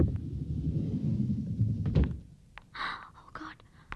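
A low rumbling thud that lasts about two seconds and stops abruptly, then a brief soft breathy sound about three seconds in.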